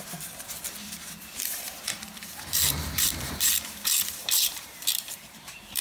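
Hand tool and metal parts being worked on an ATV engine as the cam chain tensioner is bolted on: scattered sharp clicks and scraping, with a longer rubbing noise about two and a half seconds in.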